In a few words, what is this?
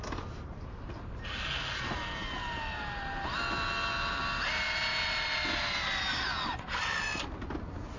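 power tool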